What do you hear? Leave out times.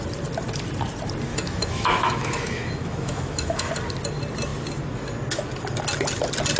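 Wire whisk beating thin malpua batter in a glass bowl: wet stirring with the wires clicking against the glass.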